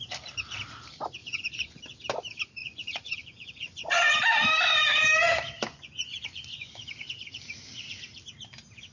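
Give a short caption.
Asil chicks peeping rapidly and steadily.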